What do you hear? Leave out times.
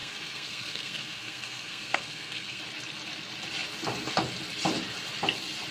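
Squid sizzling as it is stir-fried in a wok.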